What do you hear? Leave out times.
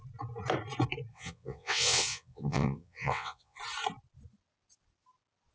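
Frunk trim panel on a Tesla Model S being set down and pressed into its clips.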